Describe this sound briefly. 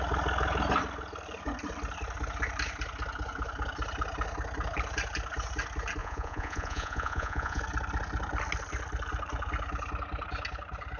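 Fiat 480 tractor's three-cylinder diesel engine running under way.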